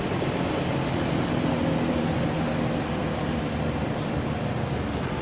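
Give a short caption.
Porsche Carrera GT's V10 engine running at low revs as the car moves off slowly, the revs rising and falling a little.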